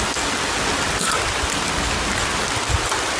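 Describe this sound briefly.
Steady rain hiss.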